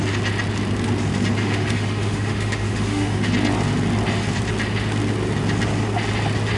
Recorded with a Zoom H1 with a Lake Country Hail storm and the car stereo blathering.
England, United Kingdom, 18 May, ~14:00